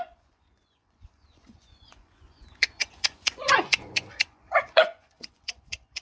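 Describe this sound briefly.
Dogs barking in short single barks.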